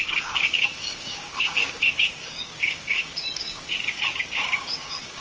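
Mesh landing net rustling in short, irregular bursts as hands work a crucian carp free of it.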